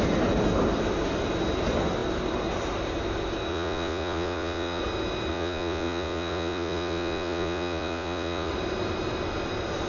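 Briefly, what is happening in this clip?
Singapore MRT train heard from inside the carriage.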